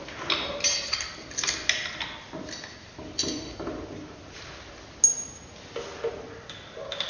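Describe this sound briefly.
Irregular metallic clicks, clinks and knocks from hands working on a 2016 Yamaha R6's front brake caliper, its pad hardware and hand tools during a brake pad change, some with a short ring.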